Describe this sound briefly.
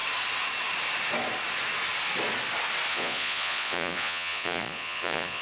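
Saddle-tank steam locomotive starting away: a steady hiss of steam from its open cylinder drain cocks, with exhaust chuffs that come quicker and quicker as it gathers speed.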